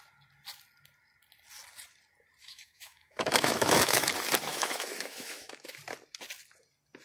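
Footsteps crunching and rustling through dry fallen leaves, a loud stretch starting about halfway in and lasting a couple of seconds, with scattered light crackles before and after.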